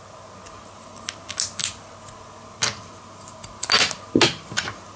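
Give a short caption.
Lego plastic pieces clicking as they are handled and pressed together onto a plate: scattered light clicks.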